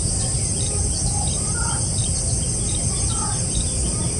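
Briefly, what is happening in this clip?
Outdoor ambience: a steady high-pitched insect drone, with many short bird chirps scattered through it and a steady low hum underneath.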